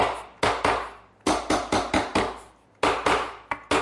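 Soft-faced mallet repeatedly striking the wooden top of a stool, driving it down over glued through-tenons. The blows are sharp and come in quick runs of four to six, with short pauses between runs.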